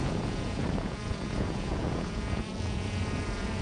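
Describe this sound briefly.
DJI Phantom 2 quadcopter's electric motors and propellers whining in flight, heard close up from the camera it carries. Several pitches waver and glide up and down as the motor speeds change while it manoeuvres, with wind buffeting the microphone.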